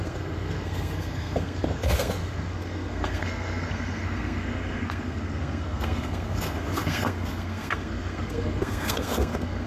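Handling noise over a steady low hum: scattered light clicks and ticks, with one sharp knock about two seconds in.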